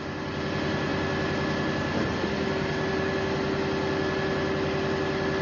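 A small 'frog' concrete pump and a concrete mixer truck running steadily while the truck discharges concrete into the pump's hopper: a low engine rumble with a steady hum over it. The level rises a little about half a second in.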